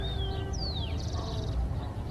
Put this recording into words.
Pachacutec Shanty Town, Early Morning Ambience. World Listening Day. WLD.